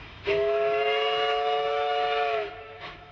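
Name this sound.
steam whistle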